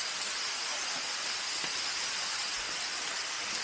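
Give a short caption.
Steady, even hiss of background noise with no distinct sounds.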